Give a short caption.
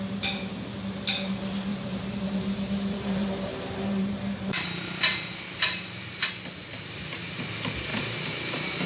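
Concrete pump running at a concrete pour.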